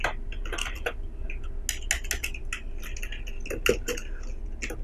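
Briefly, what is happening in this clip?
Computer keyboard being typed on: irregular, quick keystroke clicks, with a faint steady hum underneath.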